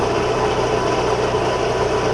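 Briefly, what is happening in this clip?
Coal forge air blower running steadily, a constant hum with a faint whine.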